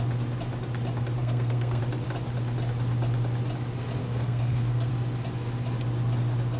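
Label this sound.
crayon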